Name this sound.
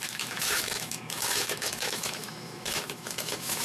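card wrapper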